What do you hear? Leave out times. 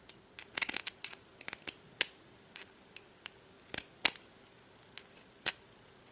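Handheld deburring tool's blade scraping along the cut edge of an aluminium panel in short, irregular strokes, shaving off burrs and slag; quiet, sharp scrapes and clicks.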